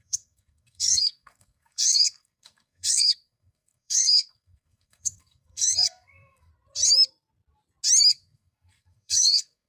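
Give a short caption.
Male olive-backed sunbird chirping.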